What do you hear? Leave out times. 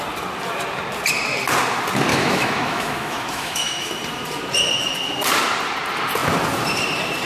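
Badminton doubles play on an indoor court: sharp racket hits on the shuttlecock and short shoe squeaks on the court floor, echoing in a large hall.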